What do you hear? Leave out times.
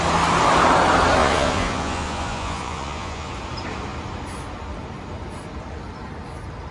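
A vehicle passing by.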